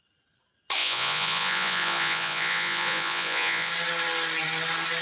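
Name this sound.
electric sander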